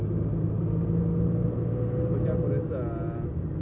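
Steady engine and road hum inside the cabin of a moving Nissan matatu minibus, with a voice heard briefly a little past halfway.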